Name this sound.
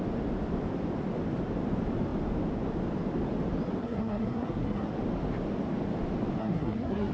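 wind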